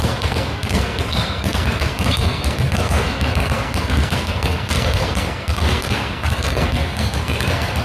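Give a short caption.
Handballs bouncing on a sports hall floor and slapping into hands as players pass, catch and dribble, a continuous run of quick knocks. Shoes squeak briefly on the floor now and then.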